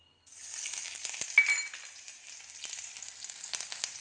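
Ginger-garlic paste hitting hot oil in a kadhai with cumin seeds: it starts sizzling suddenly about half a second in and keeps sizzling and crackling. A single sharp metallic clink about one and a half seconds in is the loudest moment.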